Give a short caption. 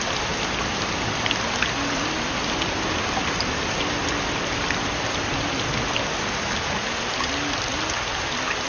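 Steady rain sound, an even hiss dotted with scattered sharp drop ticks, with faint low wavering tones underneath.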